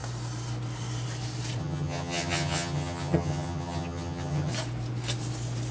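Cardboard rubbing and rustling against hands and a wooden table as a transmission cluster gear is tipped onto its side, with one light knock about halfway through. A steady low hum runs underneath.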